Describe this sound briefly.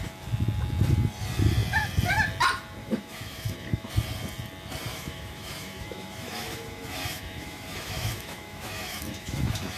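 Electric dog hair clippers humming steadily while trimming a dog's long fur.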